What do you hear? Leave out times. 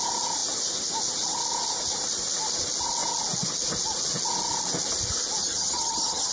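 A dense, steady chorus of insects with a fast pulsing trill, high in pitch.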